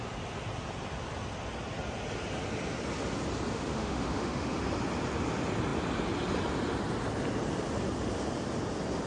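Steady rushing of a swollen mountain river in spate, growing slightly louder through the middle.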